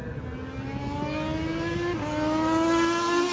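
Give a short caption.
Britten V1000's V-twin race engine accelerating hard.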